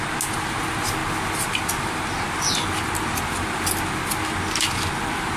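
Paper-backed plastic blister card of CR2016 coin cells being peeled open and a cell pushed out: a few small sharp clicks and crinkles over a steady background hiss.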